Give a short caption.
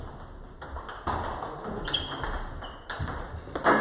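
Celluloid-type table tennis ball clicking off rubber paddles and the table during a rally, a handful of sharp hits with a brief high ring.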